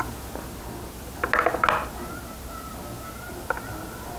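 Sharp metallic clicks about one and a half seconds in as a battery is pressed against two bolt terminals, then a small geared DC motor inside a wooden box runs with a faint, thin whine for about two seconds. A single click follows near the end.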